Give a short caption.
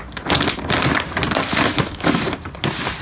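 Plastic bag of dry dog food crinkling and rustling in irregular bursts as an 8-week-old bullmastiff puppy bites and tugs at its corner.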